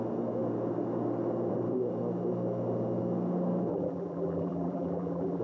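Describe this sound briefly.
A steady low humming drone made of several held tones, with no clear start or stop.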